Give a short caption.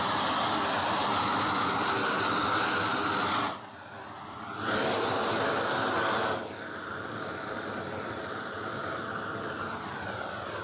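Propane roofing torch burning steadily, its flame heating roofing tar on metal counter flashing.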